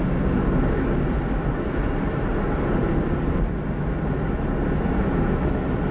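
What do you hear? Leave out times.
Steady low rumble of road and wind noise from a vehicle driving on a snowy interstate in blowing snow.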